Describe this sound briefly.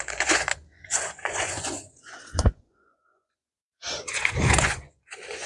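Irregular rustling and crunching as weeds and soil are pulled from a raised bed and dropped into a plastic bucket.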